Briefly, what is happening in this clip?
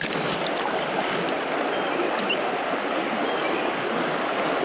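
Steady rush of a shallow creek running over riffles.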